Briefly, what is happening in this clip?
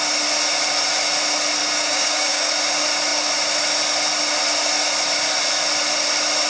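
TipTop 1325 CNC router spindle running at high speed, its carving bit cutting relief into MDF board: a loud, steady, high-pitched whine.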